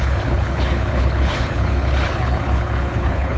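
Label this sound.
truck engine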